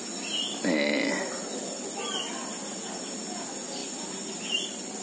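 A brief vocal sound about half a second in. After it comes a steady, faint, high-pitched hiss or chirring, with a couple of faint short chirps.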